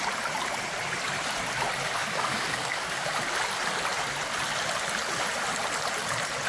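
A small rainforest creek flowing, a steady, even rush of running water.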